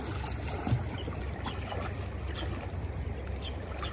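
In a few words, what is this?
cast net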